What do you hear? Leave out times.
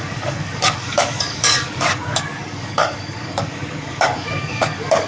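Metal spoon stirring chicken pieces in a steel pot, clinking and scraping against the pot about a dozen times at irregular intervals, as the chicken fries with ginger-garlic paste.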